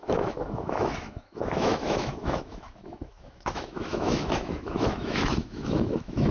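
A large fabric duffel bag rustling and swishing in irregular bursts as it is folded and pushed down into a hard-shell suitcase.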